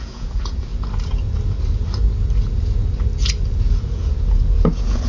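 Close-miked chewing of a mouthful of scrambled eggs: soft, wet mouth sounds over a low rumble, with a couple of sharper clicks about three and four and a half seconds in.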